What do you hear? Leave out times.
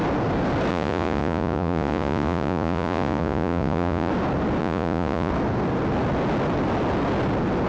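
Loud wind noise from the airflow over a camera riding on an EasyStar RC model plane in flight.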